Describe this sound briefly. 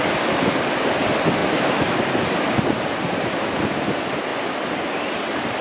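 Strong wind rushing steadily through brush and buffeting the microphone.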